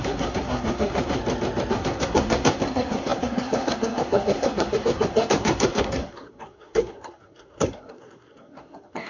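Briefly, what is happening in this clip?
Brother PE800 embroidery machine stitching a border on felt.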